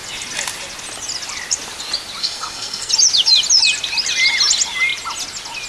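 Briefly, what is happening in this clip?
Birds chirping faintly in the bush, quick high notes that sweep downward.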